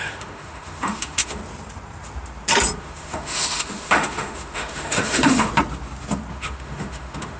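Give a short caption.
Scattered clicks, taps and scrapes of a hand tool prying at the quick-connect fuel line fitting on the fuel filter, working its safety clip loose, with a few louder scuffs and rattles.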